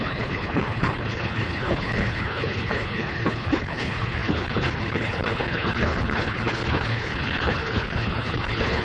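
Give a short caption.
Freight train cars rolling past, wheels clacking irregularly over the rail joints over a steady rumble.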